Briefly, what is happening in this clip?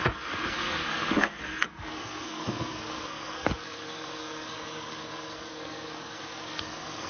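2008 Chevrolet Avalanche's 5.3-litre V8 idling steadily.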